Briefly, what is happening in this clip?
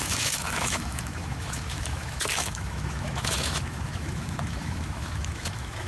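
Footsteps and handling on dry creek gravel: scattered crunches and sharp rock-on-rock clicks.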